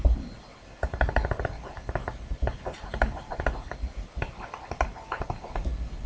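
Stylus tapping and scratching on a tablet PC screen while writing: an irregular run of short clicks with dull knocks beneath, from about a second in until near the end.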